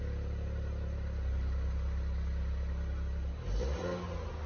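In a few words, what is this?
car exhaust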